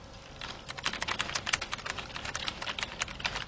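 Fast typing on a computer keyboard: a quick run of key clicks that starts about a second in.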